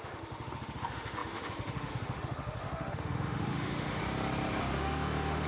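Yamaha R15 V3's single-cylinder engine pulling the motorcycle along the road. It builds in loudness over the first few seconds, then runs at a steady pitch.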